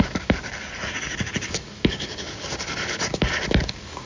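Stylus nib tapping and sliding on a tablet's glass screen while handwriting, with several sharp taps as the tip touches down, the loudest two near the end, over a faint scratching between strokes.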